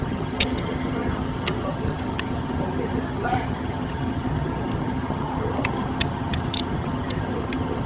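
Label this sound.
key cutting machine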